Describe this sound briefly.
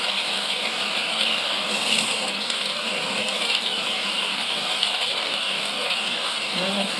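Mould King 11012 motorised brick-built roller coaster running, its motor-driven lift chain and cars making a steady mechanical noise.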